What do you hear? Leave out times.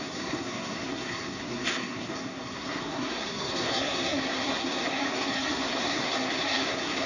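Guide Gear meat band saw running steadily, its blade slicing through a deer ham.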